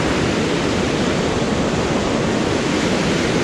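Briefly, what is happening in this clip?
Surf breaking and washing up a sand beach: a steady, unbroken rush of waves.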